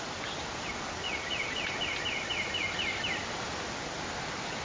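A small songbird singing: a quick run of about ten repeated short notes, about five a second, lasting about two seconds, with single high chirps before it and near the end. A faint steady hiss sits beneath.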